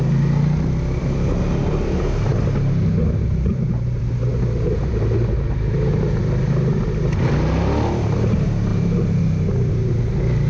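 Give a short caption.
Suzuki SV650S's V-twin engine running under way, heard from the tank with wind noise, its note rising and falling with the throttle.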